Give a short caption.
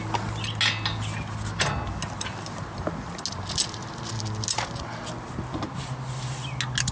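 A few sharp metallic clinks and knocks, spaced irregularly, from a wrench working the 19 mm bolts that join the lower control arm to the steering knuckle, over a low steady hum.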